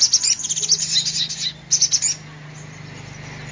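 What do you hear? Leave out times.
Sunbird (sogon) singing.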